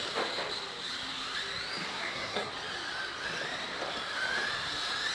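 Radio-controlled stadium trucks driving laps, their motors whining and gliding up and down in pitch with the throttle. A few short knocks come from the trucks hitting the track or ramps.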